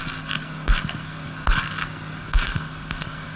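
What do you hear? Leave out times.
Footsteps on a hard floor.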